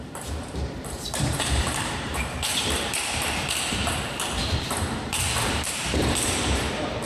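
Table tennis rally: the ball clicks sharply off rackets and table in a fast back-and-forth exchange, about two hits a second.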